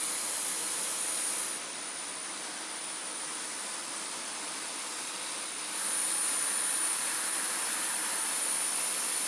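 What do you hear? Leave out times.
Boeing 767 auxiliary power unit running steadily on the parked jet: a continuous turbine rush with a constant high whistle.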